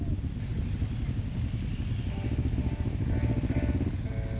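Several motorcycles riding slowly past, their engines running steadily.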